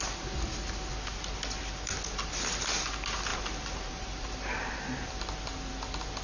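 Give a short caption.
Clicks of a computer keyboard and mouse while text is edited: scattered keystrokes and clicks.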